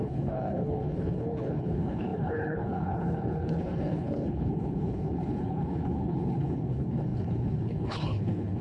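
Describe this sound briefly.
Dwarf race cars' motorcycle engines running in a race, several at once, their pitch rising and falling as they accelerate and lift through the turns.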